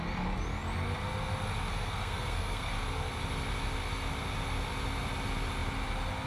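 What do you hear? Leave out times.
Formula Offroad buggy's engine heard from inside the cockpit.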